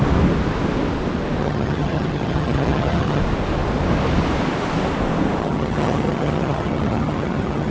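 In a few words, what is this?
ocean waves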